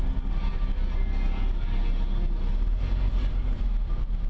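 Ford Ranger pickup heard from inside its cab as it drives off: a steady low rumble of engine and road noise.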